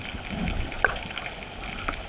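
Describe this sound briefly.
Underwater ambience picked up by a camera in its housing: a faint, steady crackling hiss.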